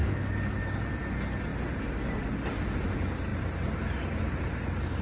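Truck engine running with a steady low hum, with a few faint high chirps in the middle.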